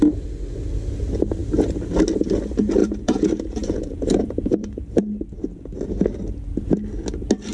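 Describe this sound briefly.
Metal spoon stirring chopped meat in an aluminium cooking pot, with a steady run of irregular scrapes and clinks against the pot.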